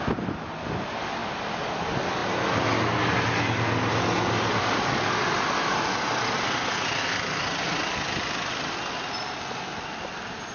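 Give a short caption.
Road traffic: a car passing close by.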